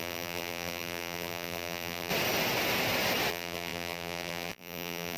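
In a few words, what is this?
stream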